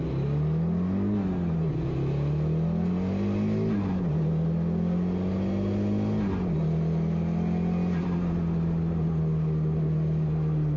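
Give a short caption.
Audi Quattro A2 rally car's turbocharged five-cylinder engine at full stage pace, heard from inside the cabin.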